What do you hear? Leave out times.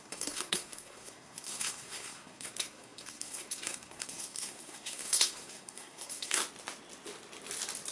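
Clear plastic shrink-wrap being peeled and torn off a DVD box set, crinkling and crackling irregularly, with a few sharper, louder crackles.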